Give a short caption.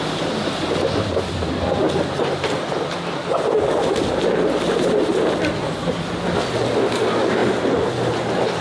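Grappling on gym mats: irregular scuffling and occasional thuds of bodies on the padding, over background voices and a steady low hum.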